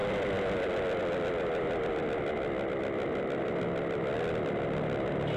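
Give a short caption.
Small two-stroke engine of a gas stand-up scooter (GoPed) running at speed over a steady rushing noise.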